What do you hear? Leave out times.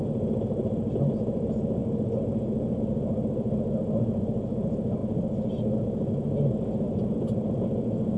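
A truck's engine running with a steady low rumble and hum, heard from inside the cab. For most of the time the truck stands idling at a standstill.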